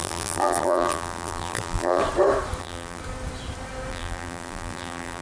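A dog barking: two quick pairs of barks, about a second and a half apart, with a single sharp click between them.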